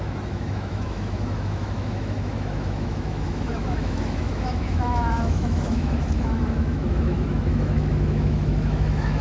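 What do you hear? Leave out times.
A motor running steadily with a low hum.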